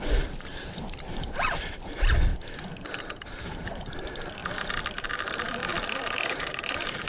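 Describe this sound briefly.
Shimano Stella spinning reel working under load from a hooked white sturgeon: the reel's gears and drag run as line is fought.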